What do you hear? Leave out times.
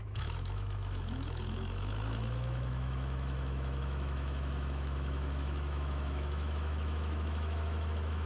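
Farm tractor's engine running steadily while pulling a row-crop cultivator through a corn field.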